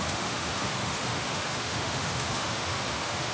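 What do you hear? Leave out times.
Heavy rain falling in a steady downpour, an even hiss of rain on pavement and plants.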